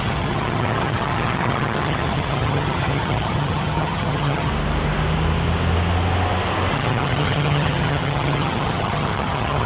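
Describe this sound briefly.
Road traffic noise, a steady hiss of passing vehicles.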